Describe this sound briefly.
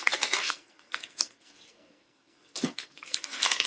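Packaging crinkling and rustling in quick crackly bursts as small items are taken out of a shipping box.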